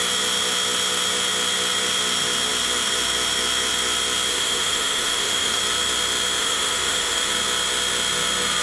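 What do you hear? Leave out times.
Scattered metal clicks and knocks of a hex key and bolts as a stepper motor and nut housing are fitted to a CNC mill's axis.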